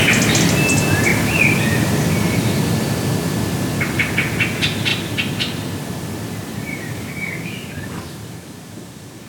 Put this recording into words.
primtemps .21hr. un oiseau commence son chant.campagne. countryside.evening bird chant.